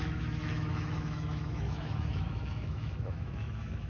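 A vehicle engine running steadily nearby, a constant low drone with no revving.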